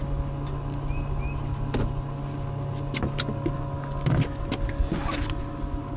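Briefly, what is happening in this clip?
Electric boat motor humming steadily, with a dozen or so sharp clicks and knocks scattered through it.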